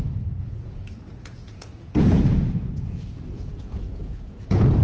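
Judo breakfalls: bodies slamming onto the tatami as players are thrown, two heavy thuds about two seconds and nearly five seconds in, each dying away over about a second in the echoing sports hall.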